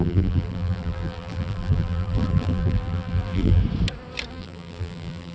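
Honeybees buzzing around an open hive close to the microphone, with a sharp knock at the start. About four seconds in the buzzing drops suddenly to a quieter, steadier hum.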